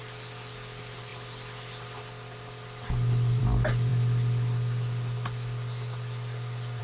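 Low steady electrical hum in the recording, which jumps much louder with a click about halfway through; a couple of faint clicks follow.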